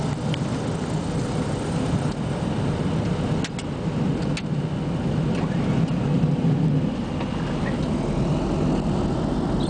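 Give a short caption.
Small propeller aircraft's engines running steadily, heard from inside the cabin, as the plane rolls out and taxis after landing. The sound is a deep, even drone with a faint steady tone above it.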